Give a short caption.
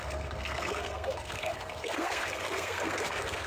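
Watersnake T18S electric trolling motor running in a tub of water, its propeller churning and splashing the water over a steady motor hum.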